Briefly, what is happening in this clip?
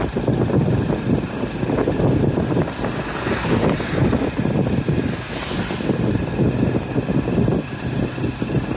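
Tuk-tuk ride: the motorcycle pulling the passenger carriage runs steadily at cruising speed, under continuous wind and road rumble.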